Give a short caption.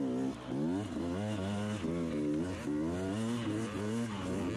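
Enduro dirt bike engines, the nearest being the helmet-camera rider's orange KTM, revving hard and repeatedly up and down in pitch while climbing a steep forest slope.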